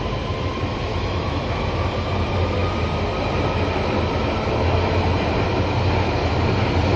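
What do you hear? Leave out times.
Waterloo & City line tube train running, heard from inside the carriage.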